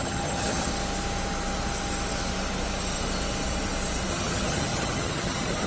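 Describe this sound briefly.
Antonov An-26's twin turboprop engines running with a steady drone.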